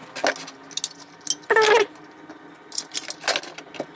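Light metallic clicks and clinks of hand tools, a soldering iron and metal tweezers, handled on a circuit board, about half a dozen scattered through. A brief wavering squeak comes about two seconds in.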